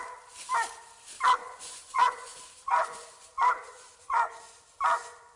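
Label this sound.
dog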